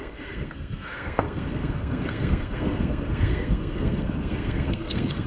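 Wind buffeting the microphone over the rumble of mountain bike tyres rolling on a dirt singletrack, with a few brief rattling clicks about four and a half seconds in.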